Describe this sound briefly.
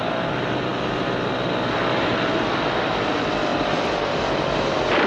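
Stormy sea: steady wind and rough waves.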